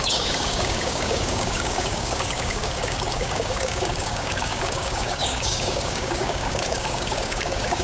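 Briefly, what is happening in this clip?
Steady rushing, flowing-water noise, like a running stream, with a few short high chirps at intervals.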